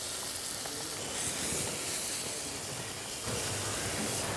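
Oil sizzling with a steady hiss in a wide metal pan as freshly added ground spice fries. Past the middle, a wooden spatula stirs and scrapes it across the pan.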